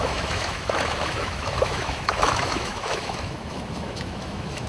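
Wind buffeting the microphone over the wash of the sea along a shore, with a few faint clicks and knocks about a second in and again around two seconds.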